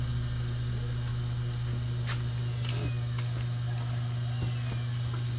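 Steady low machine hum, with a few sharp clicks and faint voices in the background.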